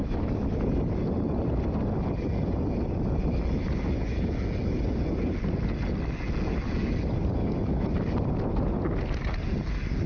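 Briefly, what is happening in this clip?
Polygon Siskiu T7 full-suspension mountain bike riding a dirt singletrack: wind buffeting the microphone over steady tyre noise, with small clicks and rattles from the bike throughout.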